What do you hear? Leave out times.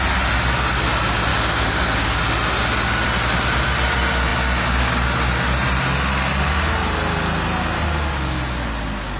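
Two diesel farm tractors pushing against each other head-to-head.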